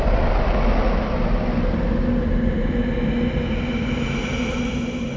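A low rumbling drone with a few steady held tones that slowly fades out, the tail of a big sound-design hit.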